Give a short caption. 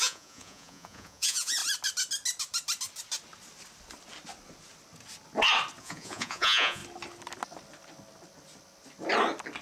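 Five-week-old Australian Terrier puppies yapping.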